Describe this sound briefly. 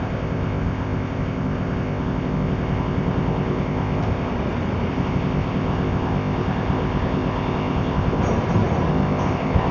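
Alstom Citadis low-floor tram approaching slowly along street track, its running noise and motor hum growing steadily louder.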